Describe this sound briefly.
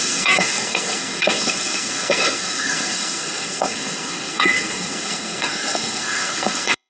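Hands mixing chopped mushrooms with masala paste in a steel plate, over a steady high hiss of background noise.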